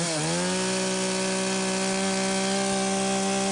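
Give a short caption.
Echo V4004 44cc two-stroke chainsaw engine idling.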